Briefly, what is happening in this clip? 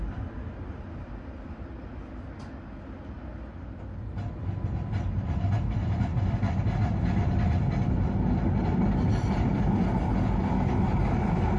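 Inside an MBTA Green Line light-rail car pulling out of a station.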